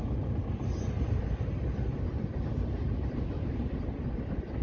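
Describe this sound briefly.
Nathan K5HL five-chime horn on a CP ES44AC locomotive blowing a long blast, a short blast and another long blast, with a weak 1 bell. The train's steady rumble and the click of its wheels over the rail joints follow as it passes.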